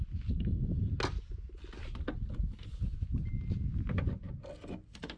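Clicks and knocks of plastic windshield cowl trim being handled and pulled, over a low rumble on the microphone. The sharpest knocks come about one, two and four and a half seconds in.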